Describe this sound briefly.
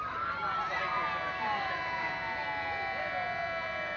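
A siren wailing in slow rising and falling sweeps.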